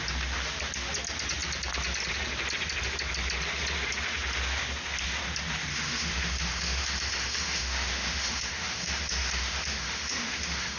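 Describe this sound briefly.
Common marmosets giving short, high-pitched tsik calls, irregular ticking chirps scattered through the whole stretch.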